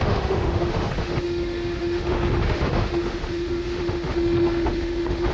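Diam 24 trimaran sailing fast in strong wind: wind buffeting the microphone over rushing water and repeated splashes of spray against the hull, with a steady humming tone throughout.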